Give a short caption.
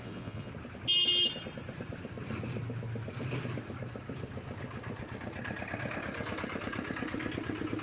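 Road traffic running past: motorcycle and small-vehicle engines.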